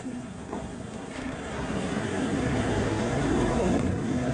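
Game-drive vehicle's engine running, getting louder from about two seconds in as the vehicle pulls away over sand.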